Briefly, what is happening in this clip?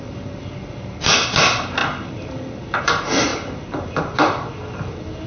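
Click-type torque wrench giving its release click at the set torque of 47 foot-pounds on the large handlebar riser bolts.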